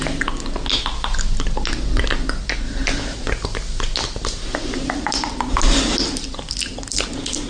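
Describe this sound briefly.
ASMR mouth sounds made right at the microphone.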